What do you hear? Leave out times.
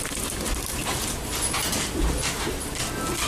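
A pet dog making small whining sounds over scattered knocks and rustles as plastic-wrapped sausage rolls are cut open and handled at an electric skillet.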